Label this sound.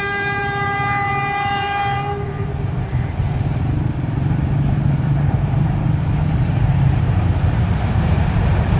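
train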